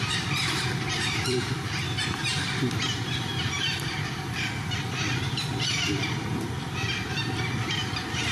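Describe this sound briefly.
Many short, high chirps and squeaks, scattered irregularly, over a steady outdoor background.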